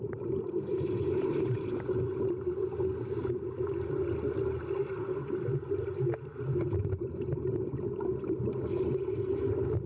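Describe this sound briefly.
Muffled underwater sound recorded with the camera submerged: a steady low drone.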